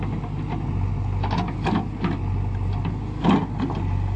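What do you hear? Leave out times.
JCB backhoe loader's diesel engine running steadily while the backhoe arm digs mud.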